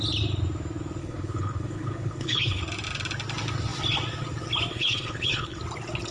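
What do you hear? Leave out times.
Water trickling and dripping off a bamboo lift net as it is raised out of a muddy stream.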